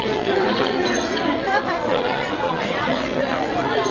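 Restaurant chatter: several voices talking over one another around a dining table, with glasses clinking now and then.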